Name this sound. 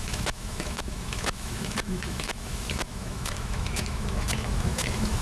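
clicks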